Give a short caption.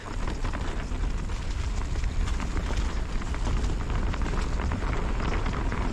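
Specialized Kenevo electric mountain bike rolling downhill over a rough dirt trail: tyre noise on dirt and stones with many small clatters and rattles from the bike, over a steady low rumble.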